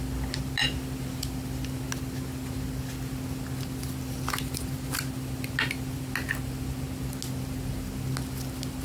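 Sharp plastic clicks of lipstick tubes being handled, their caps pulled off and the sticks twisted up, about a dozen clicks with the loudest near the start and a cluster in the middle. A steady low hum runs underneath.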